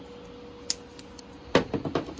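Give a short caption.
Handling noise while working on car wiring by hand: a single click.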